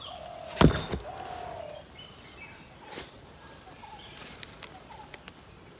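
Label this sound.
birds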